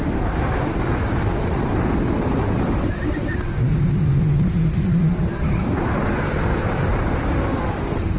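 Wind noise on the microphone of a camera carried on a paraglider in flight: loud, steady buffeting of rushing air.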